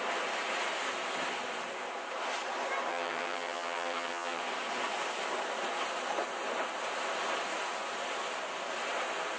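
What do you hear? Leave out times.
Sea water rushing and splashing along the hull of a moving catamaran, a steady wash without a break.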